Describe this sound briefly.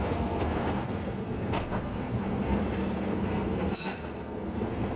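Blackpool Balloon double-deck tram running along the track, heard inside its saloon: a steady rumble and low motor hum.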